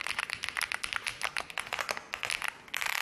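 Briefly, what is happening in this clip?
Typing on an EPOMAKER Galaxy80 full-aluminium, gasket-mounted mechanical keyboard with hot-swap Marble switches and PBT keycaps.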